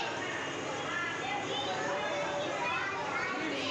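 A group of young children chattering and calling out at play, many high voices overlapping without a pause.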